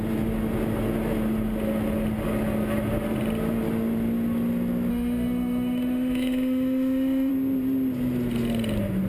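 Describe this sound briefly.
Honda Civic Type R (EP3)'s 2.0-litre four-cylinder i-VTEC engine pulling at high revs, heard inside the cabin over tyre and wind noise.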